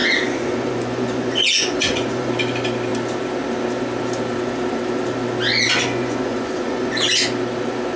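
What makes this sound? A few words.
cardinal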